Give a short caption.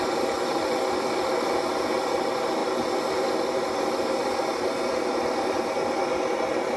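Tractor engine running loudly and steadily at a constant pitch, with no rise or fall in revs.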